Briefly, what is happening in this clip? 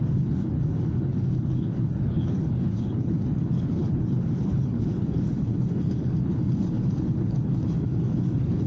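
Steady low rumble of an airliner's jet engines and cabin air, heard from inside the cabin while the plane taxis on the ground, with no rise in power.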